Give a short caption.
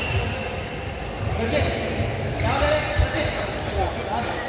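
Indoor badminton play in a large, echoing hall.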